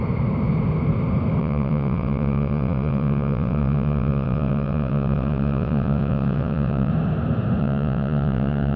Lippstadt, Deutschland - Lippstadt, old water tower, sound and light installation
Inside the old water tower of Lippstadt. The sound of an installation by Jan Peter Sonntag, that is part of the light promenade Lippstadt. In the background voices of first visitors and the artist.
soundmap d - social ambiences, topographic field recordings and art spaces
Lippstadt, Germany, December 2012